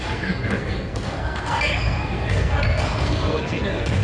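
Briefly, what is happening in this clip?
Badminton play in an echoing sports hall: irregular sharp cracks of rackets striking shuttlecocks and footfalls on the wooden court, with short high squeaks of sneakers.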